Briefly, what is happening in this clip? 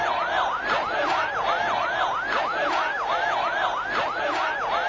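Emergency-vehicle sirens in a fast yelp.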